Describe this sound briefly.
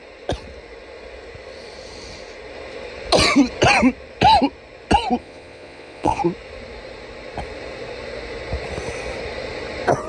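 A person coughing hard in four bouts of several short, sharp coughs each.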